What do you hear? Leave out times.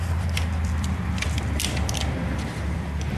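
Window tint film crinkling and ticking as it is handled and worked along the bottom of a car door window: scattered light clicks and crackles.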